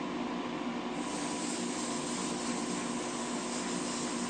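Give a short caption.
Airbrush spraying paint with a steady hiss over the hum of a spray booth's extraction fan.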